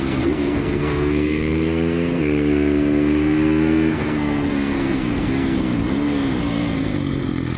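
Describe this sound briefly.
KTM 500 EXC-F single-cylinder four-stroke engine with an FMF exhaust, ridden hard: the engine note climbs under throttle and drops at each gear change or roll-off, over and over.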